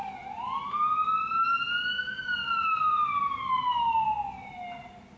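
Emergency vehicle siren wailing. It slides slowly down, then up, then down again in pitch, and fades away near the end.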